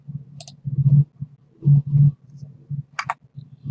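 Computer mouse button clicks: one sharp click about half a second in and a quick double click near the end, with a few soft low hum-like sounds in between.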